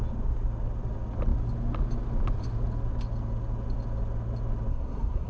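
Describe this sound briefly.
Jeep engine running steadily at low speed on a snowy trail, heard from inside the cab.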